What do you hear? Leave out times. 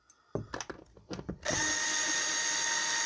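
A metal hollow wall anchor being fitted into plasterboard: scattered knocks and clicks.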